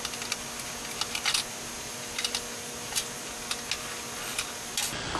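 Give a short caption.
Small screwdriver turning out the tiny screws that hold a laptop LCD panel in its frame: light, irregular metallic clicks and ticks as the tip works each screw loose.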